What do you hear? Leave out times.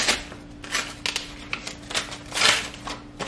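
A paper envelope being torn open and the card inside handled: an irregular run of short tearing and crinkling noises.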